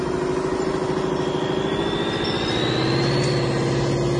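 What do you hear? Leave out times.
Truck engine sound from a radio-controlled semi truck, running steadily at low revs.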